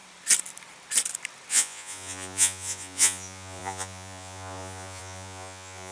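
Ferro rod scraped hard with a steel striker: about six quick, sharp scrapes over the first three seconds, with a couple of lighter ones near four seconds, throwing sparks onto fine wood shavings to catch tinder. A low steady hum comes in about two seconds in.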